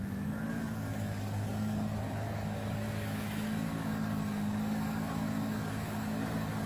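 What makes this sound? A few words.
ATV engine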